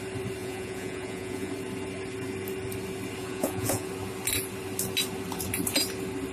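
A steady low hum, with a few short knocks and clicks of kitchen handling in the second half, two of them louder.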